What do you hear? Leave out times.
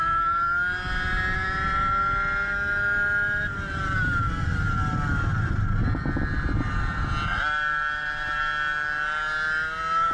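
Two-stroke Go-Ped racing scooter engine running at high revs.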